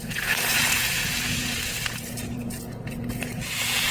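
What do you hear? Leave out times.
Small clear plastic zip-lock bags crinkling and rustling as they are handled and opened.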